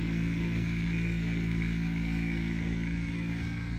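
A vehicle engine running at a steady, unchanging speed, giving an even hum over a low rumble.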